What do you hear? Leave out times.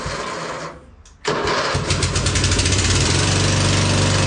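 Briggs & Stratton engine of an old riding lawn mower turned over by its electric starter in three spells of cranking.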